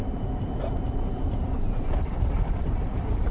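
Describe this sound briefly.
Car interior rumble from a dash cam: engine and tyres running on a snowy road.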